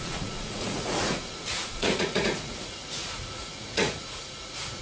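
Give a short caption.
Soft shuffling footsteps on tatami and the rustle of a kimono and hakama as someone walks away.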